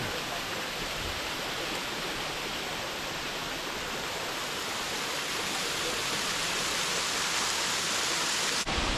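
Steady rushing of a thin waterfall spilling over a rock face into a pool, with one brief break near the end.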